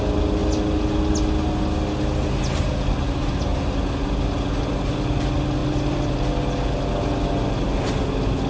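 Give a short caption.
An engine running steadily: a constant hum of several even tones over a low rumble.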